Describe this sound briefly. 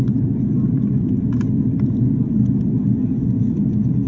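Airbus A330 cabin noise in cruise: a steady, loud, low rush that does not change.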